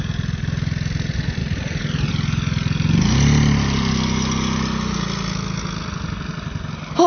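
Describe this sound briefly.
A motor vehicle approaching and passing close by.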